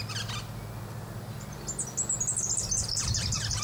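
A bird calling: a quick run of high chirps at the start, then a longer rapid series of high twittering notes from about two seconds in, the loudest part, over a low steady hum.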